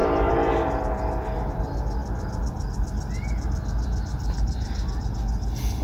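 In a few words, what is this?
train horn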